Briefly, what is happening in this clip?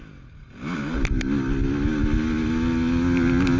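Yamaha YFZ450R quad's single-cylinder four-stroke engine heard from on board, revving up hard in about five bursts with quieter off-throttle spells between them as it is ridden round a dirt track. Sharp knocks and clatter from the machine over bumps come now and then.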